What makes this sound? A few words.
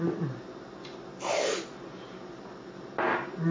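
aerosol can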